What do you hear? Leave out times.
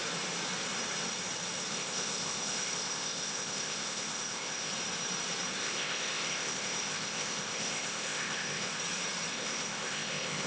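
Jet engines of KAI T-50B trainers running at idle: a constant turbine whine with a steady high tone over a rushing noise, unchanging throughout.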